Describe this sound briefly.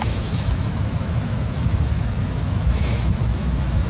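Insects droning in a steady high-pitched whine.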